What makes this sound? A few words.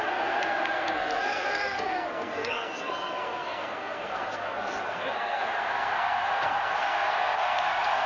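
crowd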